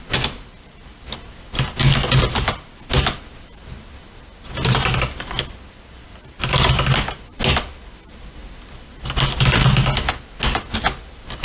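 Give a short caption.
Typing on a SteelSeries 6Gv2 mechanical keyboard with Cherry MX Black switches: about six bursts of rapid key presses.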